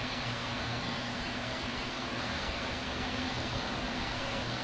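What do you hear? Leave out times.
Steady background hiss with a low, steady hum underneath; no voices or distinct events.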